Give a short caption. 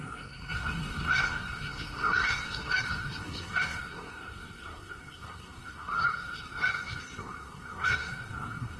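Geese honking.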